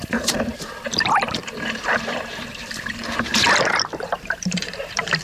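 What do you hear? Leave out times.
Seawater splashing and sloshing around a swimmer gripping the edge of a floating plastic pontoon dock, with waves lapping against the floats, heard from a camera at the waterline.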